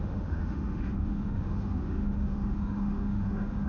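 Road noise inside a moving car's cabin, picked up by a windshield-mounted action camera's built-in microphone: a steady low rumble of tyres and engine with a constant low hum.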